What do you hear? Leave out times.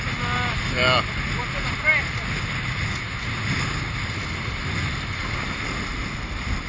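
Wind buffeting the microphone over the water noise of a Hobie sailboat under way.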